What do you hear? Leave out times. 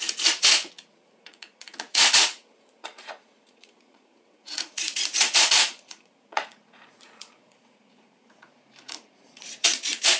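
Hand work on tool parts.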